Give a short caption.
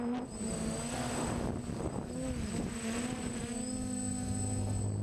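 DJI F550 hexacopter's brushless motors and propellers whirring, heard on board, the pitch sliding up and down again and again as the throttle changes in fast flight. Rushing air comes and goes over it, and a steady high whine runs underneath throughout.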